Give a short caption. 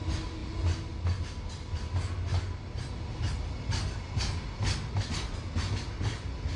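JR Freight container train's wagons rolling past: a steady heavy rumble of wheels on rail with rapid clickety-clack as the wheels cross rail joints.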